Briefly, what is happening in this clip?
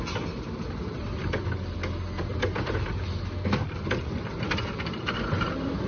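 Garbage truck engine running, speeding up for stretches, with repeated sharp clanks and knocks throughout.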